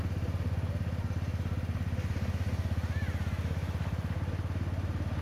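Miniature railway locomotive's engine running steadily as it hauls the train, a fast, even pulse.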